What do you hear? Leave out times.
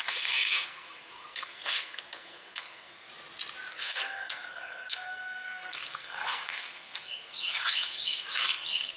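Wooden pestle stirring thin chili sauce in a wooden mortar.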